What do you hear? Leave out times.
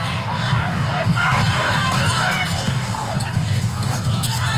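On-court sound of a live basketball game: a basketball being dribbled on the hardwood floor, with a few sharp bounces standing out. Under it runs a steady arena crowd murmur, with voices calling out.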